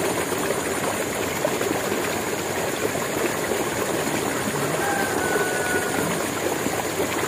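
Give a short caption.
Steady rush of flowing water, like an irrigation channel, with a few faint short chirps.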